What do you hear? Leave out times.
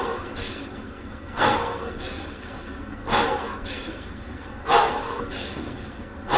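A man breathing deeply and rhythmically through his mouth while immersed in ice water.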